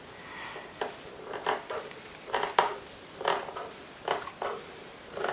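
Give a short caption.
Large fabric scissors snipping across thin, soft dress fabric.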